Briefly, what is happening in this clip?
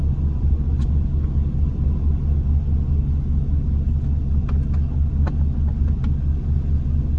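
Car engine idling, heard from inside the cabin as a steady low hum.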